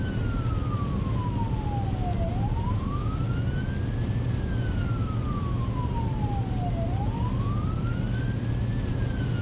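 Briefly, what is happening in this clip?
Emergency vehicle siren on a wail tone.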